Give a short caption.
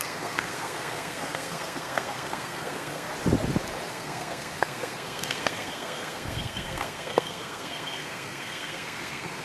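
Shallow woodland stream babbling over stones: a steady rush of running water.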